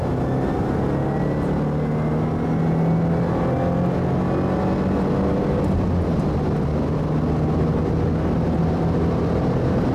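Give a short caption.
2015 Subaru WRX's turbocharged 2.0-litre flat-four engine and road noise heard from inside the cabin.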